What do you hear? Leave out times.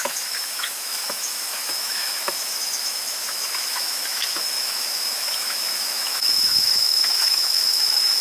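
Hands kneading seasoned raw pig intestines in a metal tray, making scattered small clicks, over a steady high-pitched insect drone.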